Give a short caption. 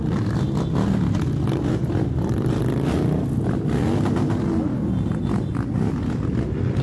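Motorcycle engines revving hard and repeatedly during burnouts, the engine note rising and falling again and again. The sound is loud and continuous.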